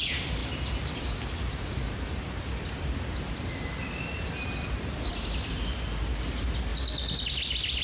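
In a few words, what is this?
bird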